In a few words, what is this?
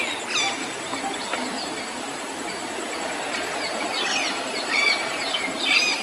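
birds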